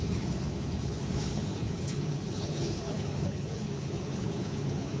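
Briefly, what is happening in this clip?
Inside a VMZ-5298.01 trolleybus under way.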